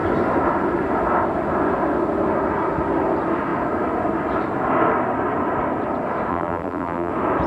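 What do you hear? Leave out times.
Boeing P-8A Poseidon's twin CFM56 turbofan engines passing overhead: a steady jet rumble that grows slightly louder.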